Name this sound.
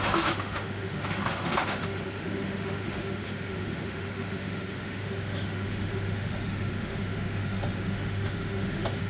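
spoon and dishes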